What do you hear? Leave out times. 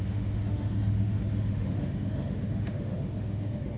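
A car engine idling steadily, with a low, even drone.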